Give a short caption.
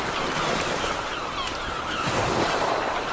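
Sea surf: waves breaking and washing in.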